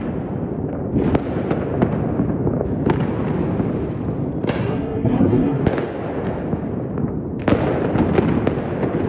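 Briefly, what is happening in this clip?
Fireworks going off all over a city at once: a continuous barrage of bangs and crackling.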